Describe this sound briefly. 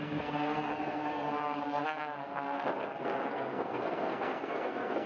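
Extra 300 aerobatic propeller planes flying past in formation, their piston engines droning together.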